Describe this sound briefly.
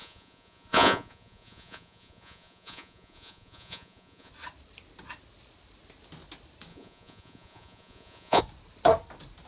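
Mallet tapping a wood chisel into a small wooden carving.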